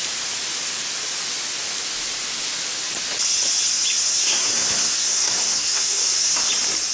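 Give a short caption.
Forest ambience.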